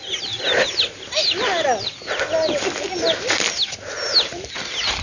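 Chickens calling: many short, falling cheeps from chicks over lower clucking, with a single sharp click about three and a half seconds in.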